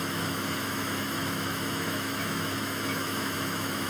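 Steady electrical hum with a low, even hiss: the recording's own background noise, with no other event standing out.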